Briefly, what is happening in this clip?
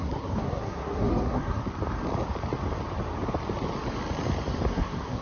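Wind buffeting the microphone with low road rumble from a moving car, an uneven, gusty rush.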